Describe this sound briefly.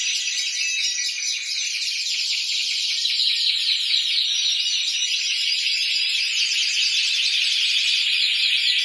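Several Spanish Timbrado canaries singing at once in their cages: a continuous chorus of rapid, high trills and rolls that shift from one phrase to the next.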